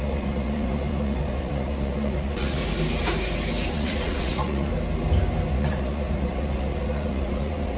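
Bathroom sink tap running for about two seconds, starting about two and a half seconds in, water splashing into the basin. A few light knocks follow, over a steady low hum.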